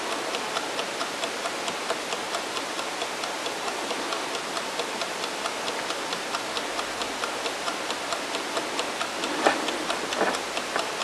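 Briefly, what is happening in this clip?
Bodum mechanical kitchen timer ticking steadily and faintly.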